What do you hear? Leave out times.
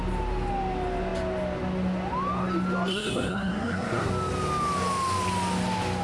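Emergency vehicle siren wailing.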